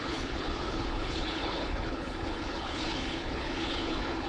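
Boeing 777F's GE90 turbofan engines running steadily at low power on the ground, an even jet rumble and hiss with a low hum.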